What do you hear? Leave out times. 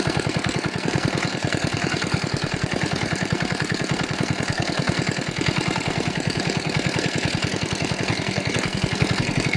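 A small engine running steadily, its firing an even, fast beat that does not change in speed or loudness.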